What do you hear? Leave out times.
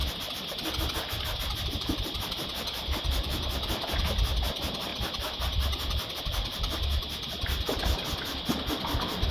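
Hand wet sanding of a primed Audi A6 4F body panel: a sanding pad rubbed back and forth over the wet primer, making continuous rubbing and scraping.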